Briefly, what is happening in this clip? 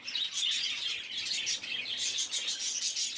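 A flock of budgerigars chattering and warbling all at once: a dense, continuous mass of rapid high chirps from many birds.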